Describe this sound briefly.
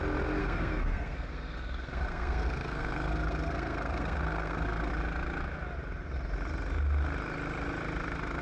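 Go-kart engine heard from on board, its pitch climbing on the straights and dropping each time the driver lifts for a corner, several times over.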